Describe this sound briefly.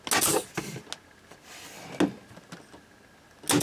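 Pneumatic staple gun firing staples through carpet.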